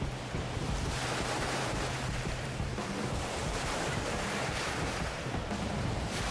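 Wind-driven lake waves washing onto a sandy beach in a strong wind, the wash swelling as each wave breaks, with wind buffeting the microphone.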